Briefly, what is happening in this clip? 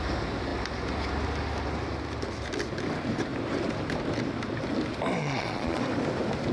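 Wind buffeting the microphone on an open motorboat.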